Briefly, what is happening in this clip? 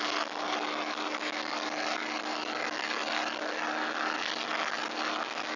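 Yamaha FZ150i's liquid-cooled single-cylinder engine, fitted with a 63 mm big-bore block, running at steady high revs while cruising at about 135 km/h with two riders and full luggage aboard. The even drone of the engine is mixed with a steady rush of wind and road noise.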